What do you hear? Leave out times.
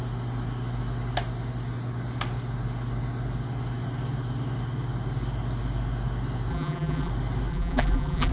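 Steady low hum with scattered light clicks.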